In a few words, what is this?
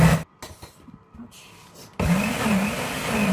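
blender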